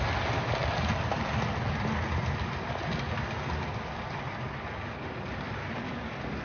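Model railway train, a Class 47 diesel locomotive with its coaches, running along the layout's track with a steady rumble and hiss of wheels on rail that fades gradually as it moves away.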